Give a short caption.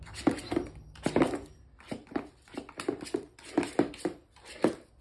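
A Pomeranian and a Chihuahua rummaging in a basket of dog toys.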